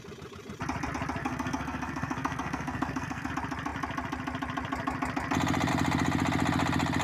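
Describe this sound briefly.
Small single-cylinder engines running steadily with an even chugging, across several clips joined end to end.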